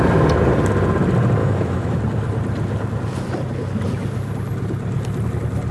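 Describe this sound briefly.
A hooked salmon churning the water at the surface beside the boat.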